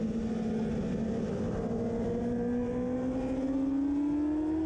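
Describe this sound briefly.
Kawasaki ZX-6R 636 inline-four racing engine running hard under a rushing haze of wind noise.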